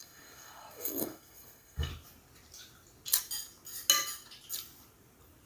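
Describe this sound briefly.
Metal spoon and fork clinking and scraping against a ceramic soup plate.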